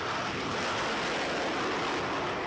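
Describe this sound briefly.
Jet engine noise of two F-4 Phantom fighters taking off together and climbing away.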